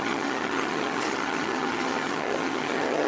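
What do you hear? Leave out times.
Steady hum of a NuWave induction cooktop running under a frying pan of gravy.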